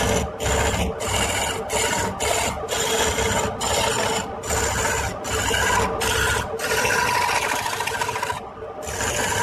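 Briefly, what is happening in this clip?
Turning gouge cutting a large wooden cylinder spinning on a lathe.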